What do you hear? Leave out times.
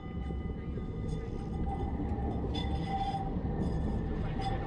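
A CAF Urbos electric tram passing close by on its rails, with a low rumble and a steady electric whine.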